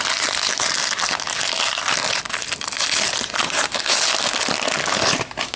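Foil wrapper of a Panini Pinnacle basketball card pack crinkling loudly as it is opened by hand, dying away about five and a half seconds in.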